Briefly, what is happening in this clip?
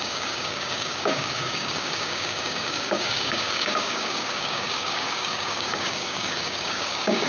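Beef liver curry sizzling in a nonstick pot while a spatula stirs it, with scattered scrapes against the pot.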